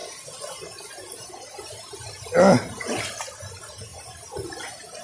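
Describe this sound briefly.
Forest stream and small waterfall running over rocks, a steady rush of water.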